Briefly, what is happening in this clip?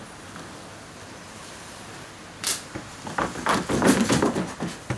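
Performers moving about a wooden stage deck: footsteps and knocks.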